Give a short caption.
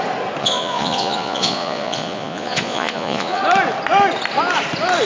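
Basketball bouncing on a hardwood court with short sneaker squeaks, over a steady murmur of players' and spectators' voices, echoing in a large sports hall.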